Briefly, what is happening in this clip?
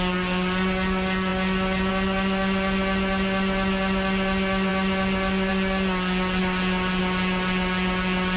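Twin electric motors and propellers of a Skywalker foam RC plane running in flight, heard on board the airframe.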